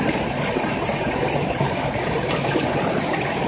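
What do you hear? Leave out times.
Shallow mountain stream running steadily over rocks.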